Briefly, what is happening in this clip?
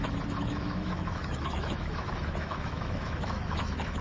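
The hooves of many horses clip-clopping at a walk on an asphalt road, a dense, irregular patter that grows louder as the riders approach.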